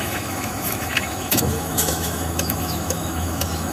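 A click about one and a half seconds in, then the newly fitted electric fuel pump of a Nissan Sentra B14 starts a faint steady hum as the key is turned on, priming the fuel line before the engine is started. The pump is plainly heard running, so the new pump works.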